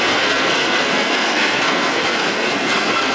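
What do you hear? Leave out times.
A freight train of bogie tank wagons rolling past at close range, wheels rumbling on the rails.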